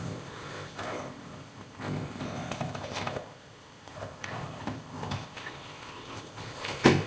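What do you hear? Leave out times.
A precision craft knife cutting through packing tape and scraping along corrugated cardboard, with scattered irregular clicks and taps.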